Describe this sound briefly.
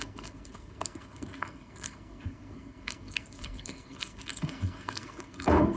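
Close-up chewing of crunchy food: irregular small crisp crunches and clicks.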